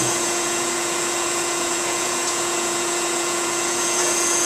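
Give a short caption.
Okamoto 1224-DX surface grinder running with a steady hum while roto-grinding a part on an air-bearing spindle.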